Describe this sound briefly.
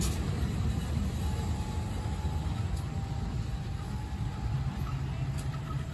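A CC201 diesel-electric locomotive (GE U20C) and its passenger coaches rolling past.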